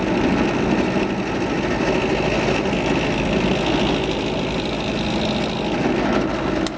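Benchtop drill press running and drilling a screw hole through a carbon fiber part: a steady motor hum under cutting noise. It eases off near the end.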